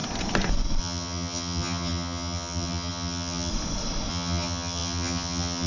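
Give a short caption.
Wind rumbling and buffeting on the microphone in gusts, over a steady high hiss. A few light metal clicks come from tongs lifting noodles in a metal cooking pot.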